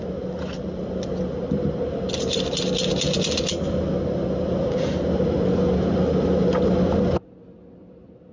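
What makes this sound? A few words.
gunshot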